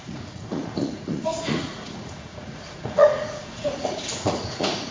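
Marker pen strokes and taps on a whiteboard as words are written in large letters, with short bits of voice in the room. The loudest moment is a sharp sound about halfway through.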